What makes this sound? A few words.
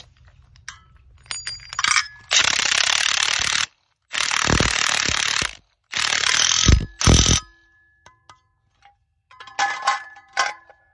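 impact driver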